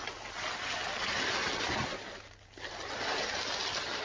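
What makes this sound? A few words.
jacket rustling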